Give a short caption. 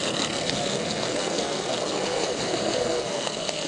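Small Regner Max vertical-boiler live steam locomotive running, with a steady hiss of steam, over the constant background din of a crowded hall.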